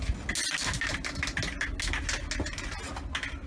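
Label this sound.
spray can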